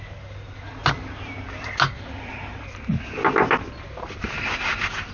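Sharp metallic clicks from the bare pistons of a Suzuki RG500 two-stroke engine being moved by hand on their connecting rods: three single clicks about a second apart, then a quick cluster of three or four. A soft rustle follows near the end.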